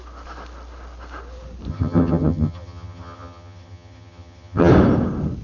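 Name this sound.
breathing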